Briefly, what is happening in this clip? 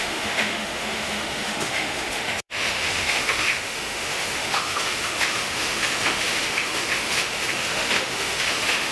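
Hailstorm with heavy rain: a dense, steady hiss of falling rain with many small, sharp clicks of hailstones striking surfaces.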